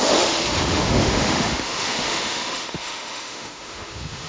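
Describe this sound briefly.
Snowboard sliding through fresh snow with wind on the microphone.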